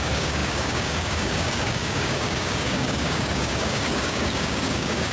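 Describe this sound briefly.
Heavy rain pouring steadily.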